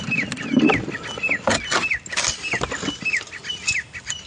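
Ber (Thai apple jujube) fruits being scooped and knocking into a metal pan, giving a few sharp clacks. Behind them a bird repeats a short falling chirp about twice a second.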